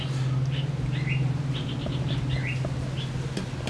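Small birds chirping in scattered short notes, some sliding upward, over a steady low hum.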